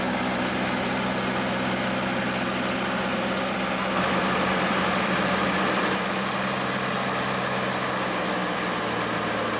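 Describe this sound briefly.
A crane's engine runs steadily while it hoists a load.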